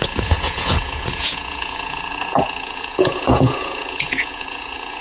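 Light handling knocks and clicks as a small die-cast metal helicopter model is lifted off a rotating display turntable and another is set down, with two sharper knocks about two and three seconds in. Under them is the faint steady hum of the motorised turntable, a sound described as awful.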